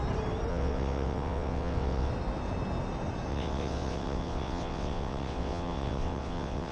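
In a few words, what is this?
train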